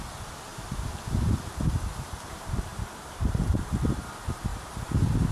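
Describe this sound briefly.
Wind buffeting the microphone in irregular low gusts, coming and going several times.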